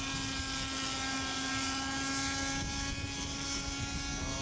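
Raptor RC model helicopter on floats, its engine and rotor running at a steady, unchanging pitch.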